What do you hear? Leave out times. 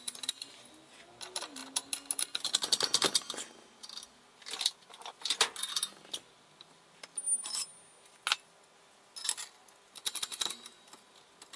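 Bursts of rapid metallic clicking and rattling with scattered sharp clanks as steel parts and tooling are worked at a small bench press brake, bending tangs in 3 mm structural steel.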